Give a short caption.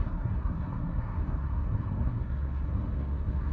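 Semi-truck diesel engine running loudly through loud exhaust pipes: a steady heavy rumble whose engine tones shift in pitch now and then.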